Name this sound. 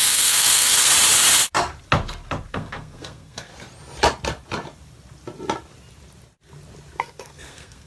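pressure cooker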